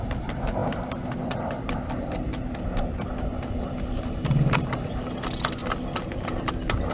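Garden hoe chopping and scraping into bare soil: a run of irregular sharp strikes and scrapes, with a duller thud about halfway through.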